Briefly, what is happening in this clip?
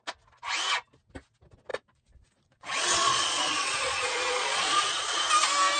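Cordless power saw cutting into wood framing.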